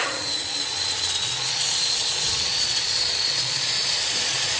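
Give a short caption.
DeWalt angle grinder grinding the flux-core weld on a steel column splice, its motor running with a high, steady whine over the grinding noise.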